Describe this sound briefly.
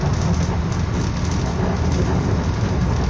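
Passenger train running at speed, heard from inside the carriage: a steady low rumble.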